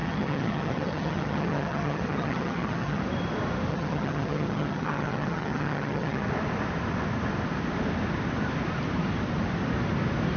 Soundscapes > Urban
Splott - Park Distant Industry Pigeons Seagulls Bugs Distant Traffic Beeps - Splott Park
fieldrecording, splott